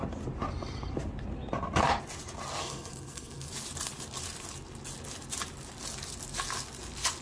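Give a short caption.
Cardboard and paper packaging being handled by hand while a small earbud box is unboxed.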